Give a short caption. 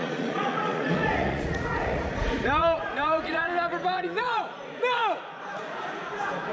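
Voices of coaches and spectators shouting and talking in a large, echoing gym during a wrestling bout.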